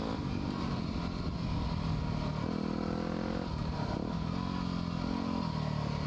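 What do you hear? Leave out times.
2010 Yamaha WR250R's 250 cc single-cylinder four-stroke engine running under way, its revs rising and falling as the throttle is worked.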